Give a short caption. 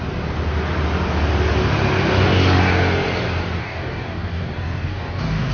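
Motor vehicle noise.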